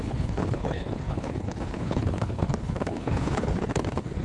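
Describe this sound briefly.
Wind rushing over a moving car and buffeting the microphone, over steady tyre and road noise, heaviest in the lows.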